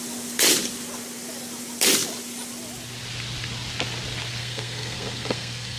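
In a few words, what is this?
shotgun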